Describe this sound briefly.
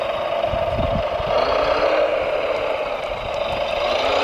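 Radio-controlled scale model Volvo L250G wheel loader running: a steady mechanical whine from its motors, with the pitch rising and falling several times as it drives and works its bucket.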